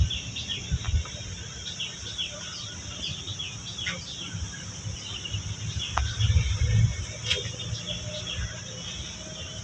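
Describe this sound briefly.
Outdoor rural ambience.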